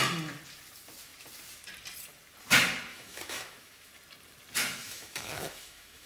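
Dishes clattering in a few short, sharp knocks, about four in all. The loudest come near the start and about two and a half seconds in.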